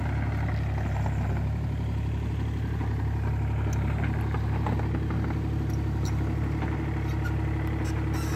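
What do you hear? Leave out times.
Takeuchi TB135 mini excavator's diesel engine running steadily as its arm and bucket are worked.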